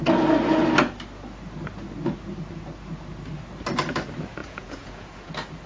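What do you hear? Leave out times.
Epson XP-3200 inkjet printer running its initial ink charging.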